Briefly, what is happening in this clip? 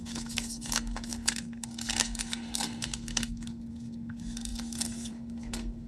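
Thin clear plastic card sleeve being handled, giving faint, irregular crinkling and crackling throughout. A steady low hum runs underneath.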